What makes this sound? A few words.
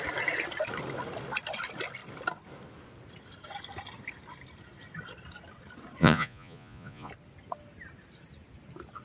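water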